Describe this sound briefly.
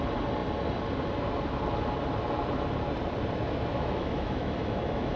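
Cessna 172's four-cylinder piston engine and propeller droning steadily with air noise, heard inside the cabin on final approach.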